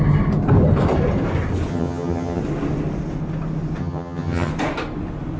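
Tram running on its rails, heard from inside the driver's cab: a steady low hum with a few clicks and knocks, slowly fading. The sound cuts off abruptly near the end.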